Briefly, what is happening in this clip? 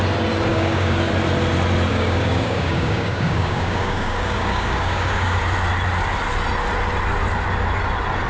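Steady motor-vehicle noise.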